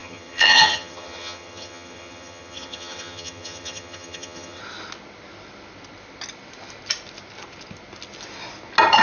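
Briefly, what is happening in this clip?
Metal spoon pressing and spreading an egg filling into a hollowed-out bread loaf on a plastic cutting board: faint scrapes and ticks.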